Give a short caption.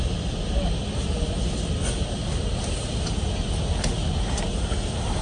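Steady low rumble of an idling vehicle heard from inside the cabin with a window open.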